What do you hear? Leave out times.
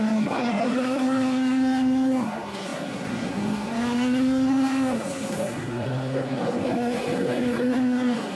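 Bilcross race car engines revving hard, their pitch climbing and dropping again and again through gear changes, with tyres skidding on loose gravel.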